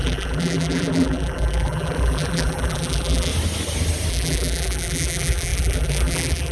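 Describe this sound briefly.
Colas Rail Class 66 diesel locomotives and tank wagons of a railhead treatment train passing slowly, with the locomotive's EMD two-stroke V12 engine giving a steady low drone.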